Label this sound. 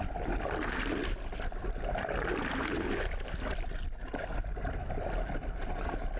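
water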